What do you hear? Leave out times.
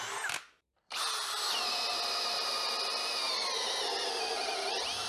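AEG 18 V cordless drill boring into a thick wooden board with a long wood bit, its motor whining steadily.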